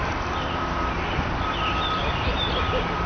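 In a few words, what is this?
birds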